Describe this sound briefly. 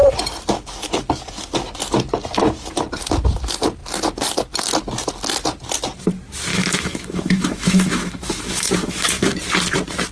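Hands kneading and pressing slime: dense crackling and popping from crunchy foam-bead slime, and crinkling from a slime covered in a metal foil sheet.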